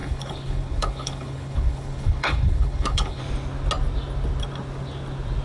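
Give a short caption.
Combination wrench working the high-pressure line fitting on a car's power steering pump: scattered sharp metal clicks and taps, over a steady low hum.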